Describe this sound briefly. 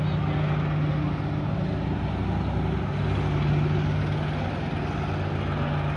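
School bus engines running around a figure-eight track, a steady low drone that rises and falls in pitch as the buses speed up and slow down.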